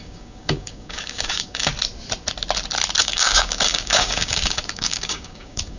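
A foil trading-card pack wrapper is torn open and crinkled by hand, a run of crackling with sharp clicks that peaks about three and a half seconds in. It is preceded by a few light clicks of cards being handled.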